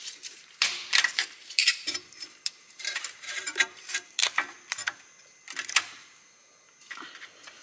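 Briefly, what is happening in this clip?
Irregular metallic clicks, taps and scrapes of a small hand pick working the rubber boot off the rear lower knuckle bushing on a Saab 9-5's rusty suspension arm.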